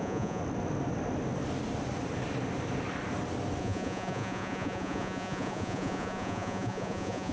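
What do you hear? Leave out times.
Robotic sand-milling cell running: a loud, steady hiss of machine noise.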